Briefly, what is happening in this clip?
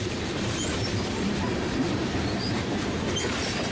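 Freight train cars rolling past close by: a steady, loud rumble and rattle of wheels on the rails, with no horn.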